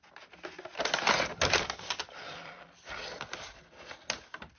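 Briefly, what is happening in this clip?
A large folded paper instruction sheet rustling and crackling as it is unfolded and smoothed flat by hand.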